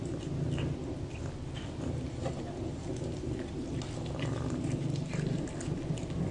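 Cat purring close by, a steady low rumble that swells and eases at a slow, uneven pace, with small crunching clicks of a cat chewing broccoli.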